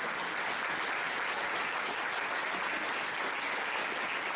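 An audience applauding, dense steady clapping.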